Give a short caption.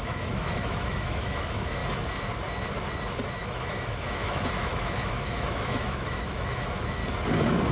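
A car's seatbelt warning chime beeping over and over, which the uploader attributes to a lightning strike, over the steady noise of heavy rain and driving.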